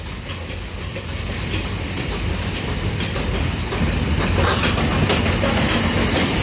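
Steam locomotive No. 850 rolling slowly past at close range: a low rumble that grows louder as it nears, steam hissing, and a run of sharp metallic clanks and clicks from the wheels and running gear in the second half.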